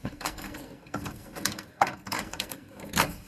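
Quick footsteps climbing stone stairs, two or three steps a second and uneven, ending with a door being opened near the end.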